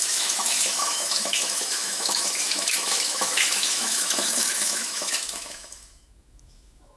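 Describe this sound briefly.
Kitchen tap running into a sink, with the water splashing as a toothbrush is rinsed under the stream.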